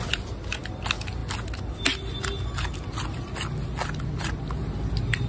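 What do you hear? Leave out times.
A metal spoon clicking and scraping against steel serving pots as chole is scooped and mashed: irregular sharp taps.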